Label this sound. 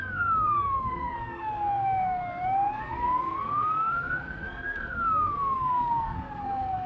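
siren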